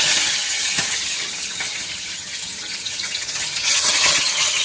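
Tempering spices (mustard seeds, fennel, dried red chillies) and fresh curry leaves sizzling in hot oil in a wok. The sizzle is loudest at the very start as the leaves hit the oil, eases, and swells again about four seconds in.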